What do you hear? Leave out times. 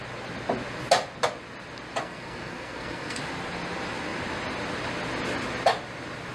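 Wooden chess pieces set down hard on a wooden board and chess-clock buttons pressed in a fast blitz game: about fifteen sharp, irregular clacks and taps over a steady background hiss.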